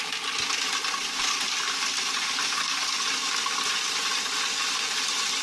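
Food processor running steadily, its blade grinding spinach, basil, cashews, hemp seeds and garlic with olive oil into pesto.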